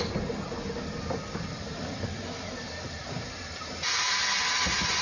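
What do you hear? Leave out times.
Small 15-inch-gauge steam locomotive Fox rolling slowly into the platform, with low rumbling and scattered clicks and clanks from its wheels and motion.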